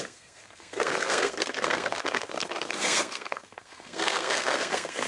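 Plastic manure bags rustling and crinkling as they are handled and lifted out of a trailer, in three long bursts with short pauses between.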